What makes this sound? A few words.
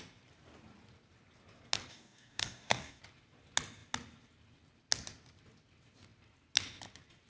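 host breaking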